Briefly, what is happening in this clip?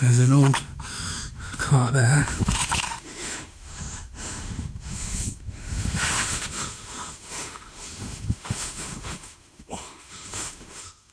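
A man's heavy panting and grunts as he scrambles over a pile of rubble, with irregular scrapes and knocks of loose stones and handling noise.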